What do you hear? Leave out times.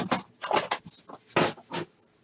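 Hands handling a cardboard trading-card box and its packaging: a run of short, irregular rustles, scrapes and taps.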